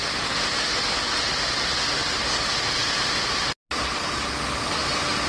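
Steady engine hum and rushing noise of a passenger riverboat under way. The sound cuts out briefly about three and a half seconds in.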